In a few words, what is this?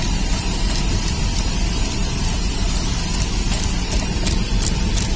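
socket driver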